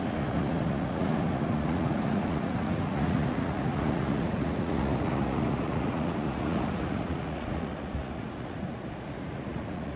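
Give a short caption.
Atlantic surf breaking on a rocky shore and washing back.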